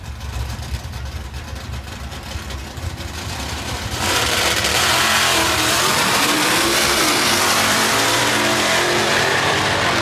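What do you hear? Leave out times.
Two classic drag-race cars, a 1950s sedan and a 1950s pickup, sit at the starting line with engines rumbling unevenly.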